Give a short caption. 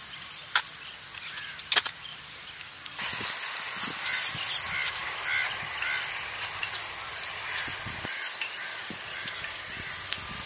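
Insects chirring in a steady high-pitched drone, with birds calling and a few faint clicks scattered through.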